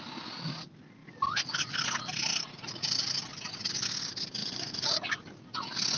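Hand rubbing and scraping at a bicycle wheel hub with cloth and abrasive strip, in uneven scratchy strokes that start about one and a half seconds in, with a short pause near the end.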